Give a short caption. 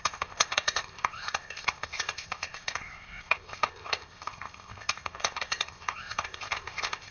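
A metal spoon beating raw eggs in a ceramic bowl.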